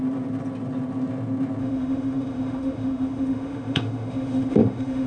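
A steady low hum, with two short knocks about four seconds in and just before the end, the second one louder.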